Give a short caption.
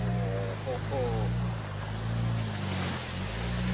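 Jeep Wrangler JL Unlimited engine revving up and down repeatedly as it drives through shallow water on a trail, over a steady rush of tyre and water noise.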